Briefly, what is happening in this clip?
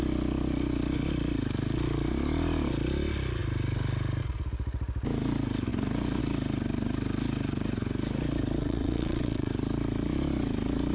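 Enduro dirt bike engine running under load on a rocky trail, its pitch rising and falling as the throttle is worked.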